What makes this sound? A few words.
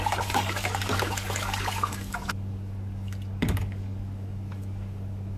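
water stirring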